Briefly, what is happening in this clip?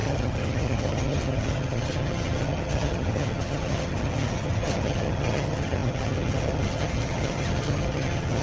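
Tractor's diesel engine running steadily at a constant speed as the tractor drives along, a loud unbroken low drone heard from on board, with a light rattle over it.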